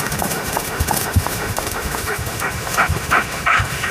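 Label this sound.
horse hooves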